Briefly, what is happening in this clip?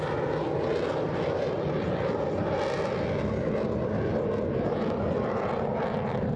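Loud, continuous jet noise from a CF-18 Hornet's twin General Electric F404 turbofans in its display flight.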